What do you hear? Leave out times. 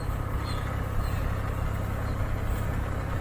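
Rice transplanter engine running steadily as a faint low hum.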